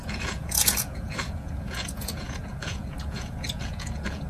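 Two people chewing crunchy chips: a quiet run of irregular crunches.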